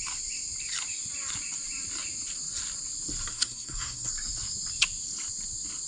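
Steady high-pitched chorus of insects, with a couple of sharp clicks about three and a half and four and a half seconds in.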